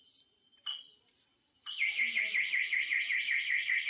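Mahindra Scorpio S10's anti-theft alarm, set off by a door being opened from inside while the car is locked: short high beeps about once a second, then about two seconds in a loud, rapidly pulsing siren.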